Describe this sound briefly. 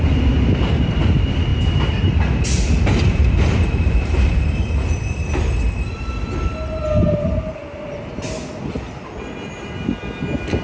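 New York City subway train of R160 cars moving through an elevated station, with a loud steady rumble and brief high wheel squeals.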